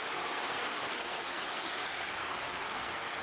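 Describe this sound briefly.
Steady rain hiss with two vehicles swishing past on the wet road, tyres hissing.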